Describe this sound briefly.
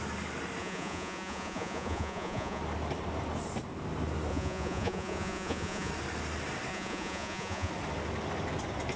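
Northern Ireland Railways Class 3000 diesel multiple unit pulling into a station platform, its underfloor diesel engines running with a steady hum and a few sharp clicks from the wheels on the track.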